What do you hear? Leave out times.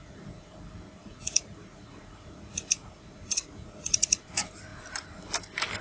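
Computer mouse clicks, scattered and irregular, several coming in quick pairs like double-clicks, over a faint steady hum.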